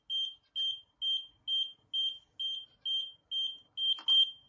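Arduino parking sensor's piezo buzzer beeping in short, even, high-pitched beeps at about two a second: the too-close warning, set off because the model vehicle is right up against the ultrasonic sensor. A short knock sounds once about four seconds in.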